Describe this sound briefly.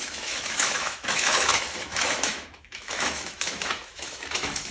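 Plastic shopping bag rustling and crinkling in irregular bursts as items are rummaged for and pulled out of it.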